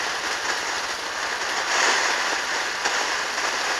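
Ground fountain firework spraying sparks: a steady hissing rush with a few faint crackles, swelling louder about two seconds in.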